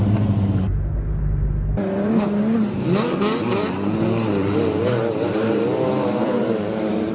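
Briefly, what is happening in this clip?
Several wingless sprint cars racing on a dirt oval, their engines rising and falling in pitch as they power through the turns. The sound breaks off and changes abruptly a few times.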